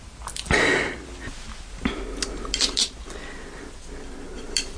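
Tableware being handled: a few separate sharp clicks and taps, the loudest two close together about three seconds in, with a soft breathy rustle about a second in.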